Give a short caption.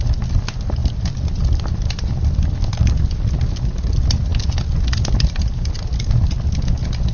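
Wood fire burning in a fireplace, logs crackling: many sharp, irregular pops and snaps over a steady low rumble of the flames.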